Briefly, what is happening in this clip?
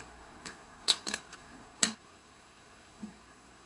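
Ring-pull lid of a can of sweet corn being pried up and peeled open.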